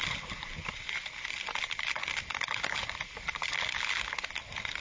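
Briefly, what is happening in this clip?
Storm wind gusting across a camera microphone, heard as dense irregular crackling and popping with a low rumble.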